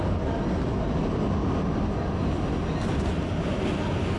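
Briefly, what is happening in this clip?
New York City subway D train running at speed across a steel truss bridge, heard from inside the car: a loud, steady rumble of wheels on the track with a faint steady whine above it.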